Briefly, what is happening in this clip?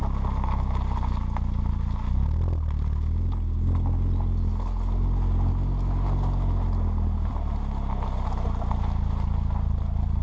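Alfa Romeo Brera S 2.2's four-cylinder engine heard at the tailpipes through a stainless cat-back exhaust with the centre silencer removed, droning steadily while cruising.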